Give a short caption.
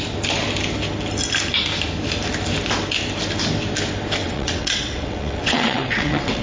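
Crushed ice being scooped into a glass: scattered clinks and scrapes.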